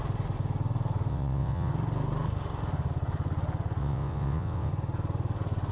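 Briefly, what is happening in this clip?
Small motorcycle engine running at low speed, its exhaust pulsing steadily.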